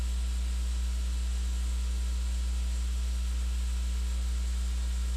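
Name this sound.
mains hum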